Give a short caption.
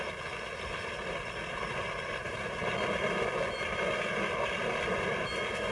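Steady machinery din of a glass-bottle factory line, with a lehr conveyor carrying bottles.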